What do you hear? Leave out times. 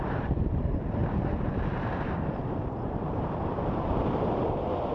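Airflow in flight buffeting the microphone of an action camera held out on a selfie stick under a tandem paraglider: loud, steady wind noise.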